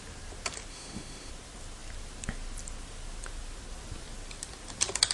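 Computer keyboard keystrokes: a few faint, widely spaced key clicks, then a quick run of several keystrokes about five seconds in.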